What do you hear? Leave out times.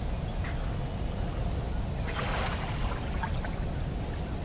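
Water lapping and sloshing against a concrete seawall.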